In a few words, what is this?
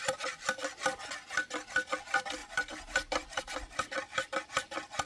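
scraping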